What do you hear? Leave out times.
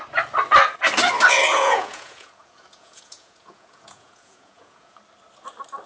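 Chickens clucking.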